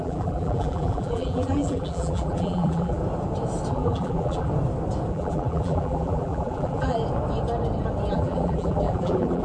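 Steady road and engine noise from a car cruising on a highway, heard from inside the cabin, with a faint voice under it.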